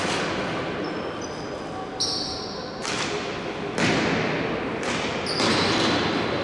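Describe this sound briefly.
Indoor hockey play in a sports hall.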